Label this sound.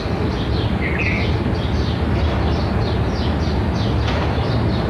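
bird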